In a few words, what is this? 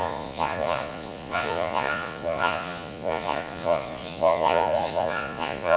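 animal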